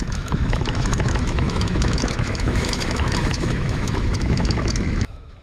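Mountain bike ridden down a dry dirt trail: tyres rolling over dirt, rapid clicks and rattles from the bike over the bumps, and a low rush of wind on the camera microphone. The noise cuts off about five seconds in as the bike comes to a stop.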